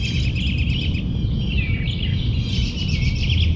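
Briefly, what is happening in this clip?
Several songbirds singing and chirping at once, a busy mix of short trills and calls over a steady low hum.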